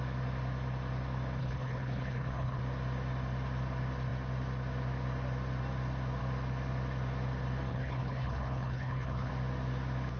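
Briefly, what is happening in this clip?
Water-well drilling rig's engine running steadily with a deep, even hum.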